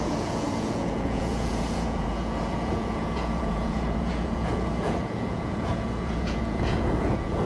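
Electric commuter train standing at an underground platform, its onboard equipment giving a steady low hum with a few held tones. Several faint clicks come in the second half.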